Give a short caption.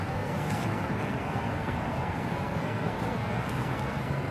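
Steady outdoor city ambience: a low engine hum under a constant wash of traffic noise.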